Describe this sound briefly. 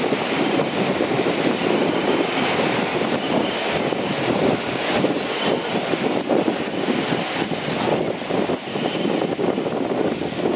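Outdoor ambience: wind buffeting the microphone over a steady murmur of a crowd's voices.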